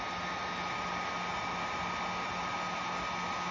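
Electric heat gun running steadily, its fan blowing hot air with a constant whine over the rush, as it heats a waterproof heat-shrink wire connector to shrink it down.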